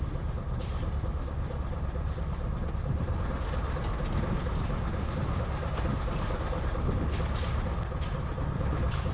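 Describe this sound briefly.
Fishing boat's engine running steadily, a low continuous rumble.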